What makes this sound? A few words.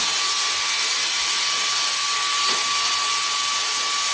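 appliance motor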